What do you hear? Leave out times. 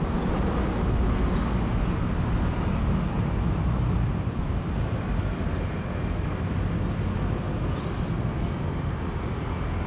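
Street traffic noise.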